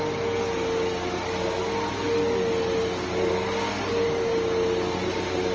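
Upright bagless vacuum cleaner running on carpet, its motor giving a steady whine over a rushing airflow as it is pushed across the pile.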